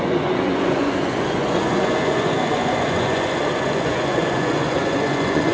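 Steady background din of a large exhibition hall, with a faint thin high whine starting about one and a half seconds in.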